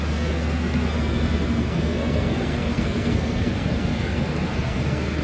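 Steady low drone of an idling train engine, an even hum with a constant hiss over it.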